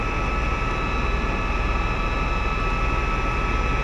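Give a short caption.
Tour helicopter in flight, heard from inside the cabin: a steady whine of several high tones over a dense low rumble from the engine and rotor.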